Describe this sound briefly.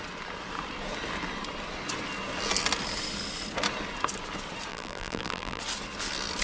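Trek Rail 7 electric mountain bike being ridden on a dirt trail: steady rolling and rattling noise from tyres and bike, with scattered sharp knocks from bumps.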